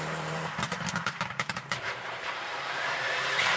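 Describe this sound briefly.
Rally car engines at full throttle on a special stage.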